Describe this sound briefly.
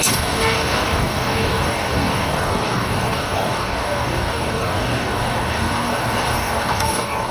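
Freight train rolling past: a steady rumble of railcar wheels on the rails.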